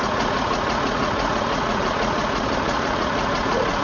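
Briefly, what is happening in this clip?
Massey Ferguson MF135 tractor engine running steadily at idle.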